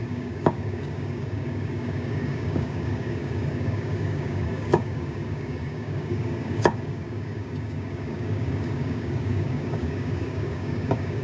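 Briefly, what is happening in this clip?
A Chinese cleaver knocks against a cutting board as a carrot is sliced lengthwise into strips.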